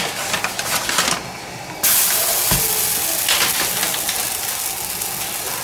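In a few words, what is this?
frying food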